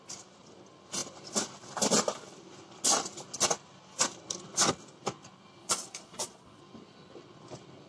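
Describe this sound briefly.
Irregular light clicks, taps and rustles of hands and tools working around a clutch slave cylinder's bleeder valve and hose.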